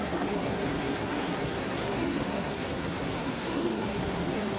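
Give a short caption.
Loaded freight gondola cars rolling past close by.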